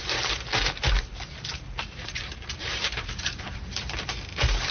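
Plastic mailers and paper rustling and crinkling as they are handled for packing, with a few sharp taps and knocks.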